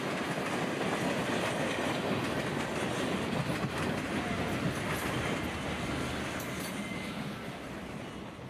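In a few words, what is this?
freight train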